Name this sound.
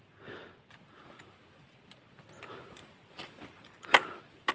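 footsteps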